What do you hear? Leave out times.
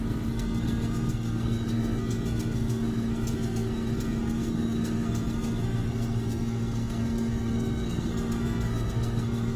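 Combine harvester running while harvesting: a steady engine and machinery drone with a constant low hum.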